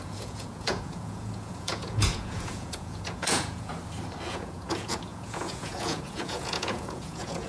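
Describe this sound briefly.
Scattered light clicks and taps of a plastic grill trim piece being handled and fitted into a car grill.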